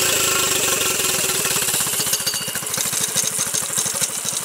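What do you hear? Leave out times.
Subaru VK400 kart engine running, heard close to its exhaust silencer.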